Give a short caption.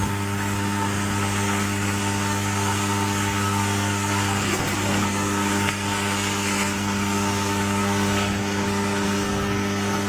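Vibration plate (vibratory bowl) feeder of a power plug crimping machine buzzing with a steady low hum as it feeds loose terminals down its track, with a few faint clicks from the machine.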